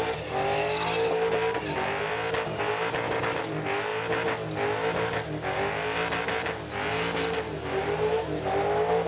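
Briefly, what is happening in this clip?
Supercharged Holden Commodore doing a burnout: the engine is held at high revs with its note wavering up and down and frequent brief cuts, over the hiss of the spinning rear tyres.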